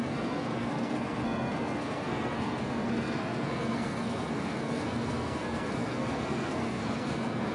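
Shinkansen bullet train moving slowly along the platform: a steady rush of wheel and air noise with a constant low hum.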